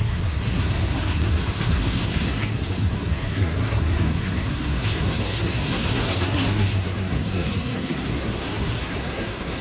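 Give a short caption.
BNSF double-stack intermodal train's well cars rolling past close by: a loud, steady rumble of wheels on the rails.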